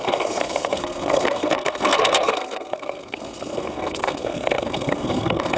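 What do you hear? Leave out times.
Mountain bike riding fast over a dirt forest trail: a steady rush of wind on the microphone, broken by frequent clattering knocks as the bike and its mount rattle over bumps.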